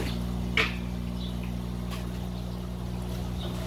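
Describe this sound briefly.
Water trickling in an aquaponics fish tank over a steady low hum, with a few short sharp clicks.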